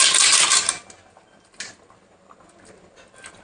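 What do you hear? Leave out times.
A plastic-foil spice sachet crinkling as ground garam masala is shaken out of it, in two long rattling stretches with quiet gaps between.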